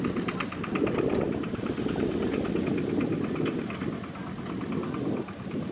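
Kubota RT120 walk-behind tractor's single-cylinder diesel engine running steadily with a rapid, regular beat as it pulls a wooden trailer.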